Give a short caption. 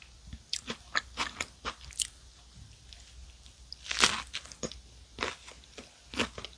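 Close-up chewing of a club sandwich with soft white bread and crisp lettuce: a steady run of small wet mouth clicks and crunches.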